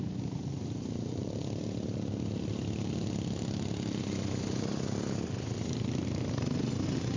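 Engines of several racing lawnmowers running hard as the pack drives past. The sound is a loud, steady drone that grows a little louder near the end.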